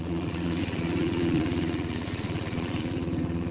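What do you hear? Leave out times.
Small wooden longboat's engine running steadily under way.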